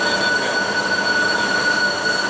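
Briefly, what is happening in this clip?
Dörries SD 600/6500 CNC vertical turning lathe running: a steady machine noise with a constant high whine that does not change pitch or level.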